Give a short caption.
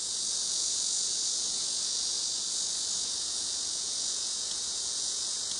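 A noisy daytime chorus of singing grass insects, crickets and katydids, forming one steady, unbroken high-pitched buzz.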